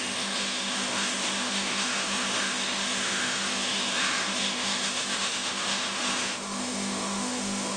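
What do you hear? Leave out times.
Bench-mounted wire brush wheel running, its motor humming steadily while an old steel bicycle pedal is pressed against the spinning wire to scrub off rust and grime.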